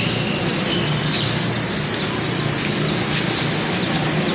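Outdoor ambience: a steady, high-pitched insect drone, with a few faint bird chirps over a steady low rumble.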